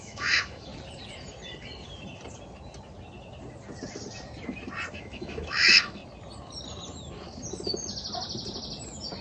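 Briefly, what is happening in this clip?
Ducks quacking.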